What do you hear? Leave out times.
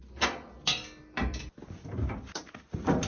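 Irregular knocks, clunks and rustles of objects being handled and set down, in short pieces cut one after another.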